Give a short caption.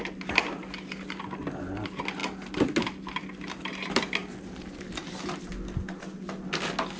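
Metal tools and pipe fittings clinking and clattering as they are handled and set down, with irregular knocks throughout over a faint steady hum.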